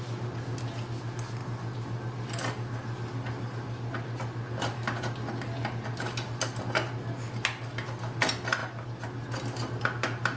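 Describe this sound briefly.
Steel crank being worked back and forth through the bottom bracket shell of a child's bicycle, with the loose chain: irregular metallic clinks, knocks and rattles over a steady low hum.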